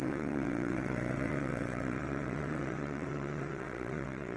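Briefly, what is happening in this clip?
Walk-behind lawn mower engine running steadily while mowing.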